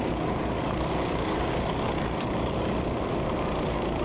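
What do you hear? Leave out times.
Racing go-kart engine running hard, heard from on board the kart, its note rising and falling with the throttle through corners and straights over a heavy low rumble.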